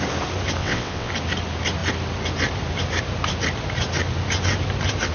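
A small hand digging tool scraping and scratching in loose sandy soil: short, irregular scrapes several times a second, starting about half a second in.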